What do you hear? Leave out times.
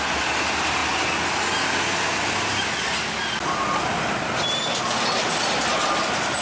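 Steady noise of heavy road traffic, trucks among it, passing at a railway level crossing.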